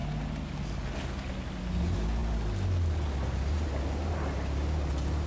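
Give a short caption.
Jeep Wrangler engine running at low speed on a rocky off-road trail.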